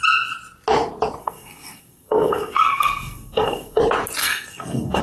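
Dry-erase marker writing on a whiteboard: a run of short scratchy strokes. Two of them squeak, one at the start and one about three seconds in.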